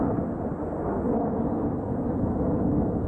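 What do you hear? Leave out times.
Jet engines of a formation of T-50B aerobatic jets passing overhead, heard from the ground as a steady low rumble that swells and eases gently.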